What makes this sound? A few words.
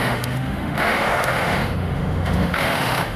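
wood chipper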